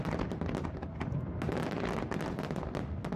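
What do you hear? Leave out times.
Dense fireworks barrage: many aerial shells bursting in rapid, near-continuous succession, a steady run of sharp bangs.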